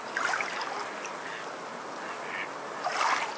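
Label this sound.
pencil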